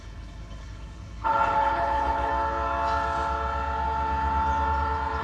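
Norfolk Southern freight train's locomotive air horn sounding one long chord of several notes, starting suddenly about one and a half seconds in and held steady, over the low rumble of the rolling train.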